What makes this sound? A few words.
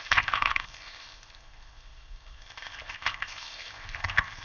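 waves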